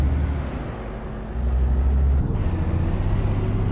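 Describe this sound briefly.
A road vehicle's engine running steadily on the move, with four short horn honks.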